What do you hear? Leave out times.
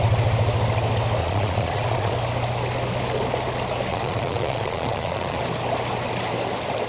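Shallow winter creek running over rocks during the thaw: a steady rush of flowing water.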